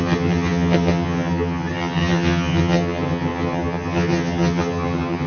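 Riding aboard a narrow-gauge steam railway train: the steady rumble of the carriage running along the track, with the wheels clicking irregularly over the rail joints.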